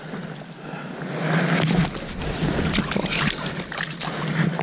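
Water splashing and sloshing as a fish is handled in the water, building to one sharp splash about two seconds in, then scattered small splashes and drips.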